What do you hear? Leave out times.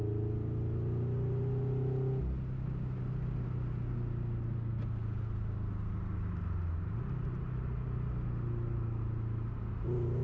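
Subaru BRZ's flat-four engine with catless headers and a cat-back exhaust, heard from inside the cabin while driving on a fresh stage 2+ tune. The note holds steady.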